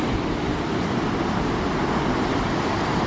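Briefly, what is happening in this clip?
Ocean surf breaking and washing up the beach.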